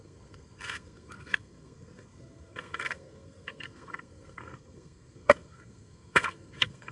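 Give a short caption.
Sharp knocks of a hand tool striking wood, one at a time at uneven intervals.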